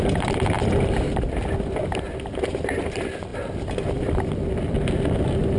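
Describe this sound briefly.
Mountain bike riding fast down a dirt singletrack: knobbly tyres rumbling over the ground, with frequent rattles and knocks as the bike hits roots and bumps, and a steady hum.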